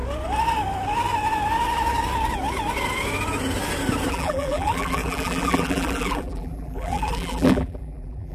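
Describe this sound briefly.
Electric motor and gearbox of a 1/10-scale RC rock crawler whining as it crawls over rocks, the pitch wavering and climbing with the throttle.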